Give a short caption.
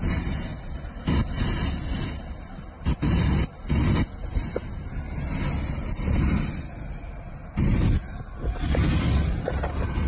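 Brazing torch hissing steadily as the refrigerant piping on a rooftop air-conditioning unit is brazed.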